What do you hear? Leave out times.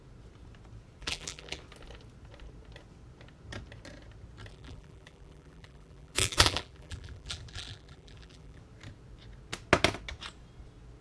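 Scattered clicks, taps and light rattles of small hard parts and tools being handled during hobby building work.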